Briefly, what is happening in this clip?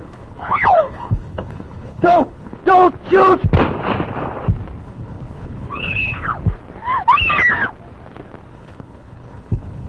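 Old optical film soundtrack with steady hiss: short shouts and cries of a struggle.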